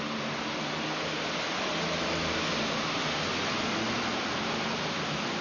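Super Farm class pulling tractor, a John Deere 4455 with a turbocharged diesel engine, running at full power under load as it drags the sled. Loud and steady, with a dense rushing noise over the engine note.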